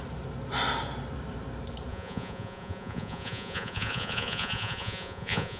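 Typing on a computer keyboard: a few single key clicks, then a quick run of keystrokes, ending in one sharper, louder stroke near the end, as a search is typed in and sent.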